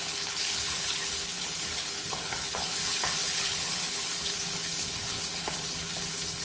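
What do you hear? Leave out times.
Garlic paste sizzling steadily in hot mustard oil with dried red chillies and panch phoron, being fried until browned as the tempering for a dal. A wooden spatula stirs it, knocking lightly against the pan a few times.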